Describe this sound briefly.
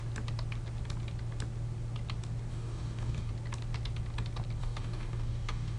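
Typing on a computer keyboard.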